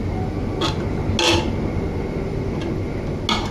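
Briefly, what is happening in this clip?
Steel ladle clinking against the side of a steel cooking pot of curry as it is stirred: a few sharp ringing knocks.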